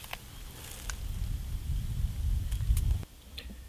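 Digging and rustling by hand in soil and dry leaf litter while working roots loose, with a few small sharp clicks and snaps over a low rumble that cuts off abruptly a little after three seconds.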